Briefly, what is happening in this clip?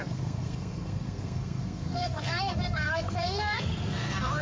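People talking intermittently in the background over a steady low rumble of passing road traffic.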